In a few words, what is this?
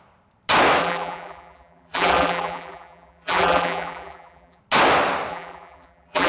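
pistol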